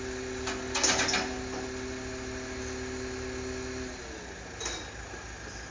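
Crane hoist machinery whining steadily while the suspended building module is lowered, the whine dropping slightly in pitch and stopping about three and a half seconds in. A brief rattle of metallic clatter comes about half a second in, and a single click near the end.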